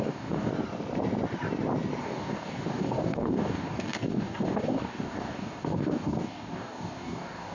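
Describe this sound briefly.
Wind on the microphone and handling noise from a handheld camera: irregular rumbles, bumps and rustles.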